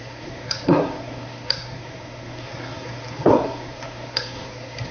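Wooden chess pieces knocking down onto a wooden board in quick blitz play: two solid knocks, about half a second in and about three seconds in. Lighter, sharp high clicks come in between from taps on a smartphone used as the chess clock.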